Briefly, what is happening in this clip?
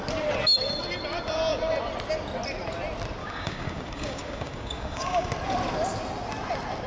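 Referee's whistle.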